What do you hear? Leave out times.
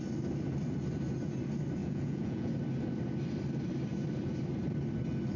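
Steady low rumble of a Boeing 737's jet engines and rushing air, heard inside the passenger cabin over the wing during the climb after takeoff.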